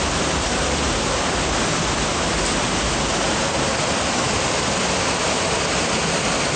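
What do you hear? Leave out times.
Water falling down natural freshwater cascades.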